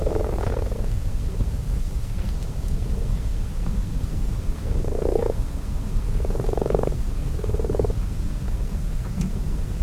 common frogs and common toads in a garden pond ... xlr sass on tripod to zoom h5 ... time edited extended unattended recording ...